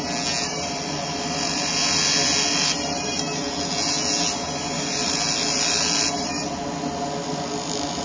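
Fiber laser engraver marking a metal handcuff, making many rapid passes per shape: a high hiss that shifts every second or two as it moves between shapes and drops away about six seconds in, over a steady machine hum.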